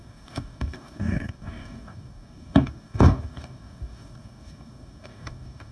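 Handling noise from a handheld clamp meter: scattered clicks and a brief rustle, then two sharp knocks about half a second apart near the middle.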